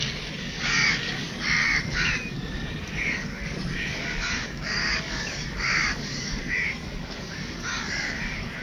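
Crows cawing in short, repeated calls, about one a second, faint over a low steady rumble.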